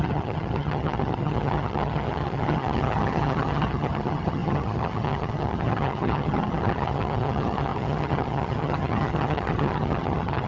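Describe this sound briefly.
Wind buffeting the microphone over the engine and road noise of a moving Honda motor scooter in town traffic, a steady rushing sound.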